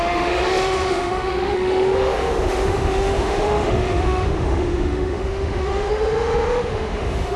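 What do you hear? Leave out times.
Several 600 cc supersport racing motorcycles accelerating hard, their engines climbing in pitch again and again as they shift up through the gears, with several engines heard at once.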